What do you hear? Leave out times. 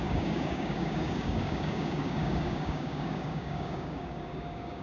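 Electric multiple-unit commuter train passing at speed, its wheels running over the rails in a steady rumble that fades as the train moves away.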